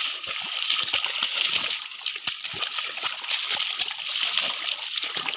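Shallow muddy pond water splashing and sloshing as people wade through it, many small splashes in quick succession.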